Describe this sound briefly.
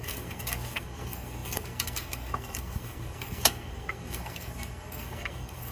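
Wooden stick scraping silicone sealant off the edge-connector pins of a Ford PCM circuit board.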